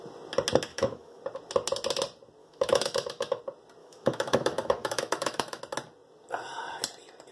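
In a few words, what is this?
spoon in glass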